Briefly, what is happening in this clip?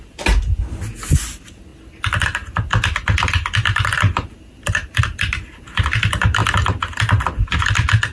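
Fast typing on a 40% mechanical keyboard: a dense clatter of key strokes in runs with short breaks.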